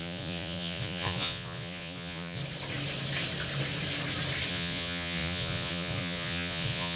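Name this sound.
kitchen noise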